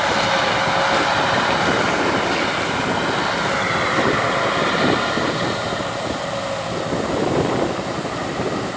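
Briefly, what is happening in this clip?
John Deere 9550 combine running steadily while harvesting soybeans: a continuous drone of its diesel engine and threshing machinery with a faint steady whine.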